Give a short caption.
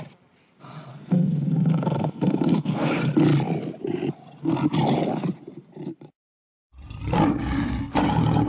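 Lion roaring in three long, pulsing bouts.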